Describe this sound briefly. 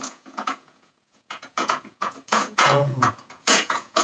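Hard plastic clicks, knocks and taps as a Dyson vacuum cleaner's plastic housing is handled and worked apart with a Torx screwdriver, short sharp sounds with silent gaps between them.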